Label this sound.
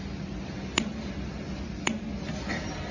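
laser welder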